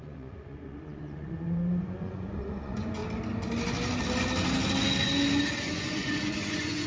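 Electric train accelerating: the traction motors' whine climbs steadily in pitch throughout. From about two and a half seconds in, a quick run of clicks from the wheels over rail joints gives way to a loud, steady rush of wheels on rail.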